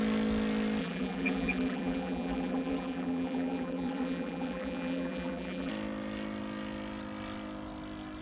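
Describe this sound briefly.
Engine of a radio-controlled Seagull de Havilland Gipsy Moth scale biplane model running steadily in flight.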